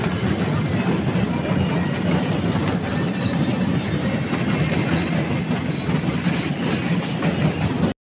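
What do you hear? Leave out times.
Park toy train running along its narrow-gauge track, a steady low rumble with voices over it.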